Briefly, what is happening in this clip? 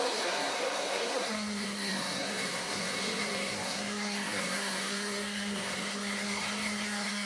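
Kirby Ultimate G Diamond Edition upright vacuum switched on and running at full power, vacuuming sand out of deep-pile carpet.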